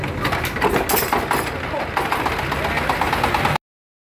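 Dongfeng S1115 single-cylinder diesel engine being hand-started, knocking in quick, even beats over a low rumble. The sound cuts off suddenly near the end.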